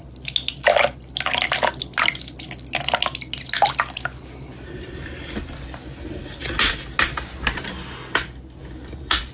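Rusty, sediment-laden water from a water heater being drained, trickling slowly out of a garden hose into a floor drain in irregular drips and splashes. The loudest is a sharp splat about six and a half seconds in.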